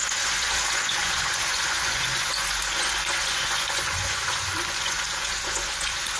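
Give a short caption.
Potato pieces frying in sunflower oil in a non-stick pan: a steady sizzle that slowly grows quieter.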